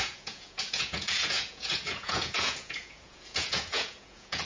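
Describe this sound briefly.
A carrion crow pecking at and shoving a thin, flat clear plastic tray, its beak and claws setting the plastic clicking and clattering in bunches of rapid taps.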